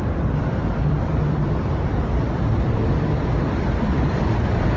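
Steady low rumble of city street ambience with distant traffic and a faint low hum.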